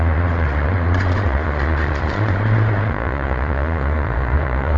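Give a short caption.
Steady low rumble and hiss of road traffic on a wide city road, with no single vehicle standing out.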